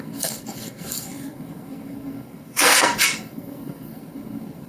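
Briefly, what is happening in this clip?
Sharp knocks and clicks of a chef's knife cutting fingerling potatoes in half against a wooden cutting board, with the halves being set on a parchment-lined sheet pan.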